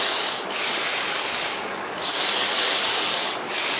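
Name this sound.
microphone rubbing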